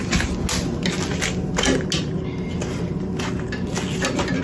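Packaging being handled while a heat press is unboxed: irregular sharp clicks, taps and light rustles, the loudest near the start and about two seconds in, over a faint steady hum.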